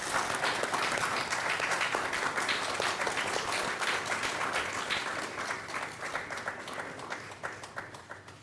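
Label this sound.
applause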